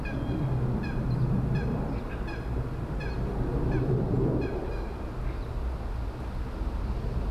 Brussels, Jardin Expérimental Jean Massart Experimental Garden